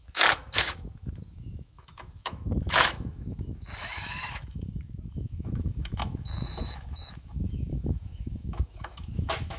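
Socket on a long extension loosening the top mounting bolt of a Kohler 19 HP engine's electric starter: scattered metal clicks and knocks, with two short whirring bursts about three and a half and six and a half seconds in.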